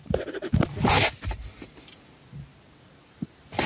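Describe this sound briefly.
Handling noise.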